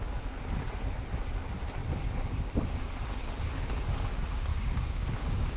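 Santa Cruz Bronson C mountain bike descending a dirt trail: wind on the camera microphone and a steady rumble of tyres over the ground, with frequent small rattles from the bike.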